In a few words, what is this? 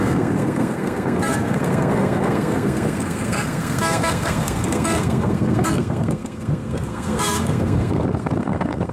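road vehicle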